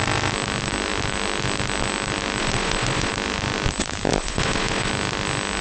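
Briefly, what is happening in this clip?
Electrical hum and static from the recording line, with a steady high whine and scattered small clicks.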